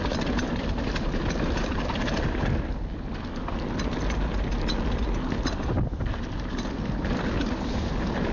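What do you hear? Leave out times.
Wind rushing over the microphone and tyres rolling on the trail as a full-suspension mountain bike descends at speed, with frequent sharp clicks and rattles from the bike over bumps.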